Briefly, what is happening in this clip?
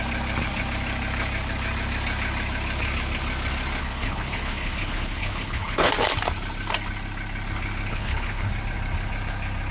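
VW Transporter T4's 2.4-litre five-cylinder diesel idling steadily just after starting.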